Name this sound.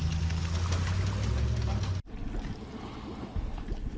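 engine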